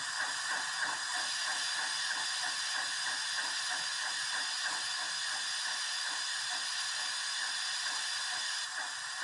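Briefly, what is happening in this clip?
Dapol Terrier model steam locomotive's Howes sound decoder playing through its speaker: rhythmic steam chuffing throughout.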